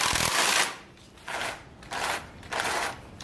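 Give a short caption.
Cordless impact driver running in short bursts to loosen bolts.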